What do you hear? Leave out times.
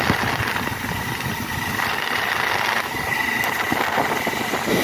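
Motorcycle engine running while riding along a road, with wind rushing on the microphone.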